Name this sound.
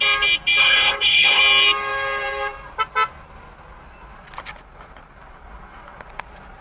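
car horn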